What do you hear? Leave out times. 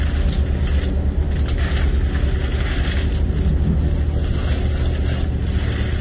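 A steady low outdoor rumble with short, intermittent rustles of lychee branches and leaves as they are pulled and the fruit is picked.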